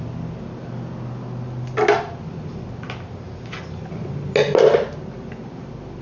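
A pair of scissors is handled and set down on a desk after cutting a thermal pad, making two short knocks about two and four and a half seconds in, the second louder. A low steady hum runs underneath.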